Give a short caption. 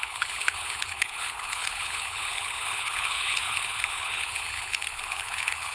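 Steady rush of water and wind past a kitesurf board riding choppy water, with scattered sharp ticks of spray and raindrops hitting the wet camera housing.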